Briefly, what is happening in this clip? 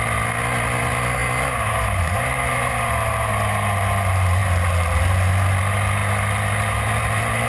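Racing vehicle's engine running hard at speed. Its pitch dips briefly and climbs back several times as the throttle is eased and reopened through the corners, with wind buffeting the microphone.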